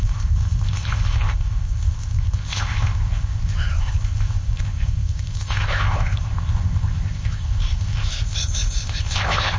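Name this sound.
water lapping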